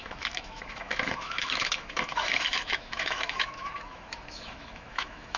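Hands handling and opening a small cardboard box with a plastic disposable vape inside: rustling and scraping of the cardboard with scattered sharp clicks and taps, two of them near the end.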